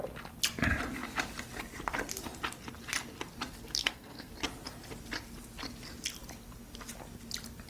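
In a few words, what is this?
chewing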